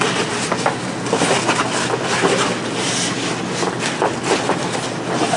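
Nylon fabric of a backpack rustling and scraping as it is handled and turned over, with a few faint clicks.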